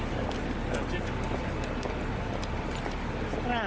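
Busy street ambience: many people talking at once over a steady rumble, with scattered clicks. One voice calls out near the end.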